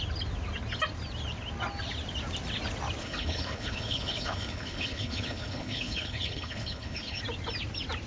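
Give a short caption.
A flock of hens and young chicks calling: a continual stream of short, high peeps mixed with clucking.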